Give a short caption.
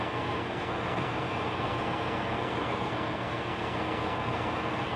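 Ship's engine-room machinery running, a loud constant drone with steady humming tones and no change in pitch.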